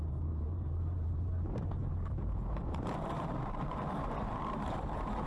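Car driving in highway traffic, heard from inside the cabin: steady engine and tyre noise. About three seconds in it turns louder and hissier.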